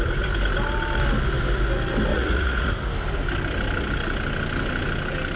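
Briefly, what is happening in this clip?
Land Rover Discovery 2 driving slowly over a rocky 4x4 track: a steady low engine rumble at low revs.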